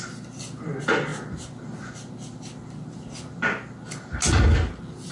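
Clicks and knocks of a Minelab Equinox 800 metal detector's shaft sections being handled and slid together, with one heavy thump about four and a half seconds in.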